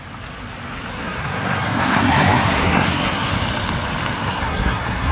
Soundscapes > Urban
Car passing Recording 39
Cars, Road, Transport